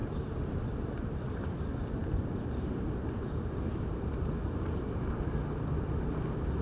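Steady low rumble of city street ambience, even throughout with no single sound standing out.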